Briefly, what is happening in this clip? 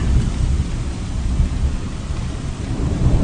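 Steady deep rumble with a rain-like hiss, as of a thunderstorm.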